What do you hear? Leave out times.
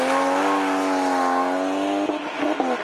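BMW E30 rally car's engine revving hard.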